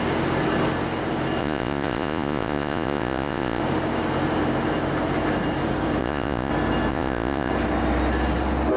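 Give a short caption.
Amtrak California bilevel passenger cars rolling past on the rails.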